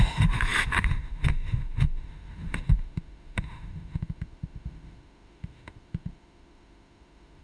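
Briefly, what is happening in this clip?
Scraping and shifting on snow with a few sharp knocks, from a seated snowboarder handling his board and bindings.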